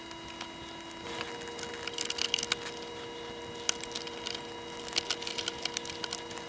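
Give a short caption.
Clicks, taps and small rattles from a handheld oscilloscope's plastic case and circuit board being handled and screwed back together with a screwdriver, in irregular clusters.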